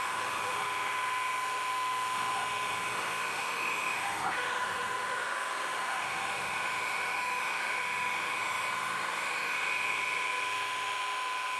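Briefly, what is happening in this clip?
Belt grinder running with a hardened Damascus steel blade pressed against the abrasive belt, grinding the scale off after tempering: a loud, steady high whine over a constant hiss.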